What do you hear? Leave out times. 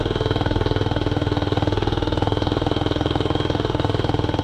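A small boat's engine running steadily at constant speed, an even drone that does not change.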